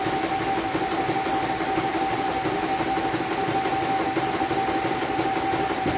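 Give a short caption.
CNY computerized embroidery machine stitching a design: a steady run of rapid needle strokes with a constant hum. This is a test run after a broken part was replaced.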